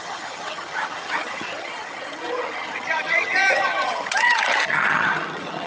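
A dog barks briefly, loud and sharp, about four seconds in, over faint background voices.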